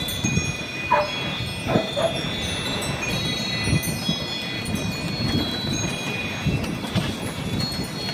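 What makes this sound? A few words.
wind chime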